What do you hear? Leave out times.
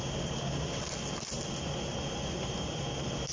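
Eating sounds of a person eating chicken with her fingers.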